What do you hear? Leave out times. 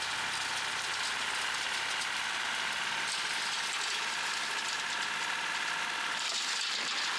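John Deere 790 compact tractor's three-cylinder diesel running steadily, driving a Bush Hog BH215 rotary cutter, with a steady whine over the engine.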